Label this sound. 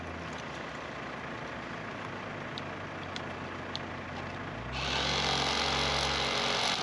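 power saw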